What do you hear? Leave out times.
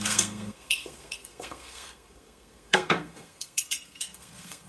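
A glass vase is set down and shifted on a metal tray table.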